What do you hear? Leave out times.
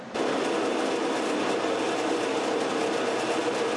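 Drill press boring into plywood with a Forstner bit.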